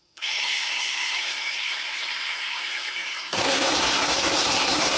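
Ridgid Octane 18-volt brushless impact driver at speed one, mode one, driving a screw into wood. The motor starts with a whine that sinks slowly in pitch, then about three seconds in the impact mechanism engages with a much louder, fast hammering as the screw meets resistance.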